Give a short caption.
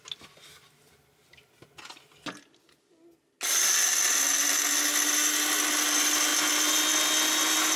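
Water trickles faintly from a plastic bottle into a grind-and-brew coffee maker, with a few soft clicks.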